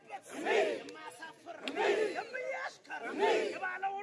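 A group of men chanting in unison, a loud call that rises and falls in pitch, repeated three times at a steady rhythm about every second and a half. It is a traditional war chant sung in procession.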